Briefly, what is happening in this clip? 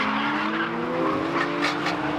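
A car spinning donuts.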